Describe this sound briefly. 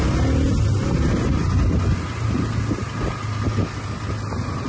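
ATV engine running as the quad bike is ridden over a dirt track, with wind noise on the microphone.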